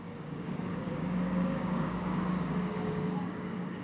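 A low, steady engine-like hum, growing louder from about a second in and easing near the end.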